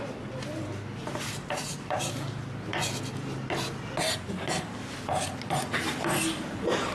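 Cleaver chopping on a wooden cutting board: a string of sharp, uneven knocks, roughly two a second, with the blade striking the board.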